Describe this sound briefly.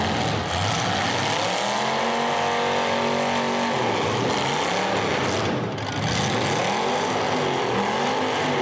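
Demolition derby cars' engines revving hard over and over, each rev rising in pitch, holding and falling away.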